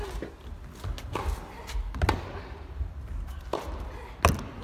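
Tennis rally: sharp racket strikes and ball bounces about once a second, the loudest near the end.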